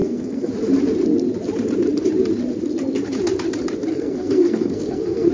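Many domestic fighter pigeons cooing together, a steady, continuous chorus of overlapping low coos with a few faint clicks mixed in.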